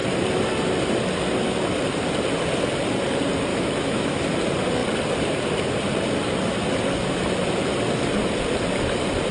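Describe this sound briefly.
Steady rushing of a rocky river's rapids, an even hiss of flowing water with no break.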